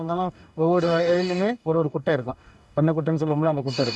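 A goat bleating over and over in long, drawn-out calls at a steady pitch, with short gaps between them.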